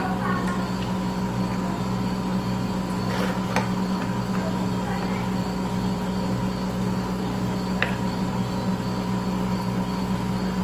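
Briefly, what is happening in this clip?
A steady low hum runs under a few scattered light clicks and taps from biscuits and a spoon being handled in a glass dish.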